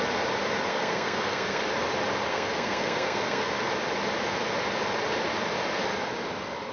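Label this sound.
construction site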